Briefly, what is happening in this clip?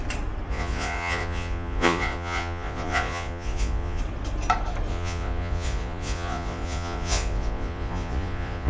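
Raw banana slices deep-frying in hot oil with a steady sizzle, while a wire-mesh slotted spoon stirs and scrapes in the metal pan.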